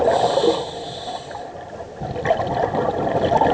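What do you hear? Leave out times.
Scuba regulator breathing underwater.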